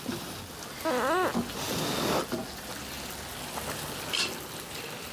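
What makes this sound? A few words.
frying pan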